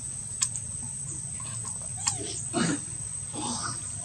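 Macaques making a few short, soft calls and snuffles, the most prominent a little past two and a half seconds in and again just before the end, over a steady high-pitched background tone.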